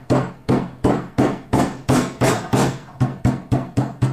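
Rubber mallet striking a rag-covered plastic plate on a grease pump, pounding it down to seat it, in a steady run of about three blows a second. The last few blows are a little lighter.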